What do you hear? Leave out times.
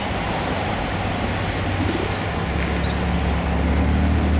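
A steady low engine drone with a broad rushing noise, such as distant aircraft or traffic, and faint bird chirps now and then.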